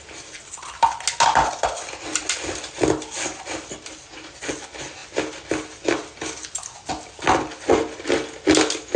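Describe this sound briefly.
Chunks of hardened baking soda being bitten and crumbled: a long run of crisp, irregular crunches that come in clusters with short pauses between them.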